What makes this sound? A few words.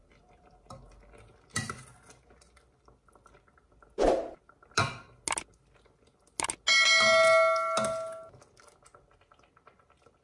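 ladle and pot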